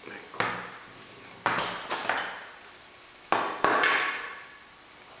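Plastic and cardboard packaging of an action-camera box being handled on a table: sharp clattering knocks about a half, one and a half and three and a half seconds in, each trailing off in a short scraping rustle.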